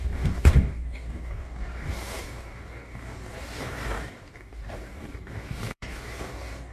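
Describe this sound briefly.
Footsteps on carpet and clothing rustle as someone walks through a small room.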